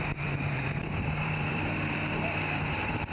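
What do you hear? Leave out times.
Motorboat engine running steadily at speed while towing, over the rush of water and wind buffeting the microphone.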